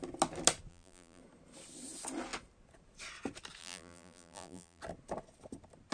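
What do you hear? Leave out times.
Hands handling a CD, its clear plastic jewel case and a folded paper poster: scattered sharp plastic clicks and taps, mixed with short bursts of rubbing and paper rustle.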